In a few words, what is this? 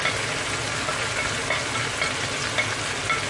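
frying pan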